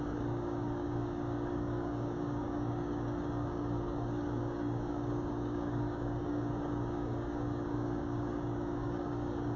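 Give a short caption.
Wood lathe running at a steady speed, giving a constant motor hum while the turned piece is hand-polished on it.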